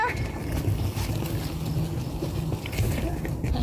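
A high, drawn-out call with a steady pitch breaks off just after the start. Then comes a low, steady wind rumble on the microphone, with faint rustling and a few soft thuds near the end.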